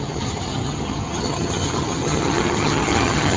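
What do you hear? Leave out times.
Diesel engine of a container tractor-trailer truck running as it drives past close by.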